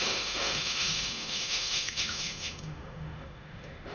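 Dry basmati rice poured into a steel bowl of water, a steady splashing rush of grains hitting the water that stops about three seconds in.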